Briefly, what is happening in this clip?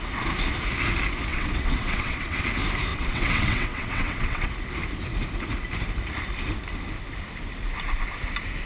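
Water rushing and splashing along the hull of a small Walker Bay 10 sailing dinghy under way, with a steady rumble of wind on the microphone and a few brief sharper splashes.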